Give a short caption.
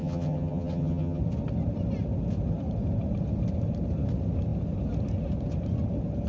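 Airbus A320-family jet's engines spooling up to take-off thrust, heard from inside the cabin.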